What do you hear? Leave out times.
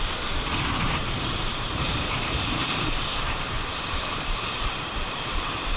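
Sea surf washing against the rocks, with wind rumbling on the microphone.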